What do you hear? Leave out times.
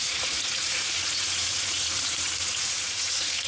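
Whole pomfret fish shallow-frying in spiced oil in a frying pan, with a steady crackling sizzle.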